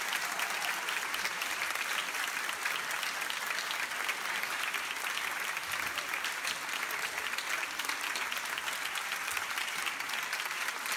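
An audience applauding steadily, a dense patter of many hands clapping in a hall.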